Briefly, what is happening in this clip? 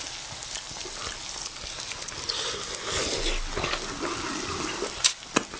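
Knife and fork cutting grilled steak on a plate: a steady crackling, scraping noise with a few sharp cutlery clinks.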